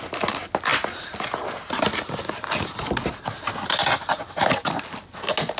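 Cardboard product box being handled and opened: irregular scraping and crinkling of the card and packaging, with a sharp snap about a second in and another near the end.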